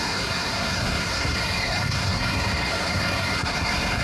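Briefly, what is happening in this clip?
SNCF Z 24500 double-deck electric multiple unit pulling out, its traction drive whining in several tones that rise slowly as it gathers speed. Under the whine there is a low rumble with irregular low thumps.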